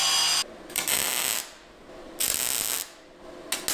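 A power tool's motor whine cuts off, then a MIG welder fires three short sputtering bursts, each about half a second, tack-welding a steel angle bracket.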